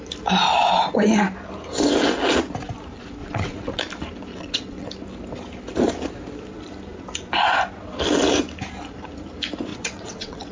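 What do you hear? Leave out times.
Close-miked slurping and chewing of thick spicy noodles, in short wet bursts at uneven intervals with quieter chewing between.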